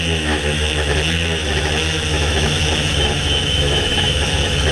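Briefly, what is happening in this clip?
DJI S800 Evo hexacopter's electric motors and propellers humming steadily in flight, heard from the camera mounted on the airframe, as a layered droning hum whose tones waver slightly as the motors adjust speed.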